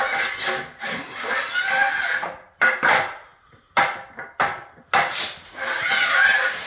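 A long aluminium level sliding and scraping across a bare concrete slab while checking it for a hump, in several rough strokes of different lengths with short pauses between them.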